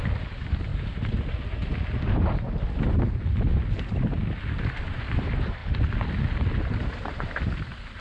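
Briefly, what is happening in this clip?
Wind buffeting a helmet-mounted camera's microphone during a mountain-bike descent, with tyres crunching over a dirt and stone trail and frequent knocks and rattles from the bike over bumps.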